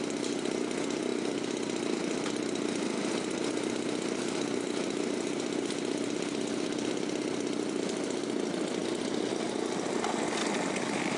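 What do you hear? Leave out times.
A small engine running steadily at an unchanging pitch and loudness.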